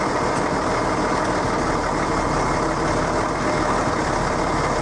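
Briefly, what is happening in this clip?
Deutz-Fahr tractor's diesel engine running steadily while towing a stuck off-road vehicle out of the mud.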